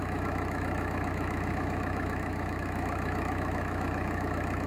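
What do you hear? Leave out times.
A 1917 600-horsepower Snow gas compressing engine running steadily with a low, even hum as its huge flywheel turns.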